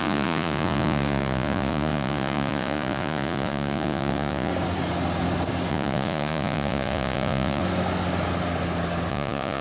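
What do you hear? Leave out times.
Kubota DC70 rice combine harvester running steadily while harvesting: the continuous drone of its diesel engine mixed with the noise of the cutting and threshing machinery.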